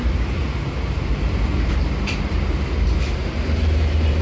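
Steady low rumble of running machinery, with a few faint light clicks.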